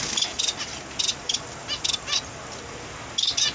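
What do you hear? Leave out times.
Small caged finches chirping and calling in short, high notes.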